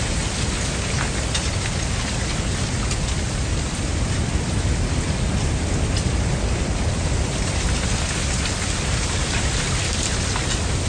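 Mistral wind blowing through a dense stand of dry giant reed (Canne de Provence, Arundo donax): a steady rustle of the canes with scattered light ticks, over a low wind rumble.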